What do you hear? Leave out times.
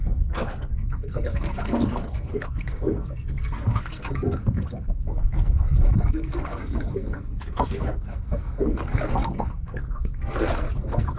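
Small waves lapping and slapping irregularly against a small boat's hull, over a steady low rumble.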